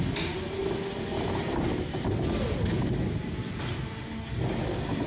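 Beetleweight (3 lb) combat robots fighting: steady motor noise from the robots' drives and weapons, with sharp clanks of hits about half a second in and near four seconds.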